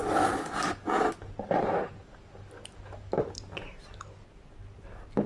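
Hands rubbing and sliding over a cardboard board-game box, a soft rustle for the first two seconds, then a few light taps of fingertips on the lid.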